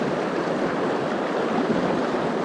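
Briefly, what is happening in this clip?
Rushing mountain stream running over rocks and through riffles: a steady, even wash of water noise.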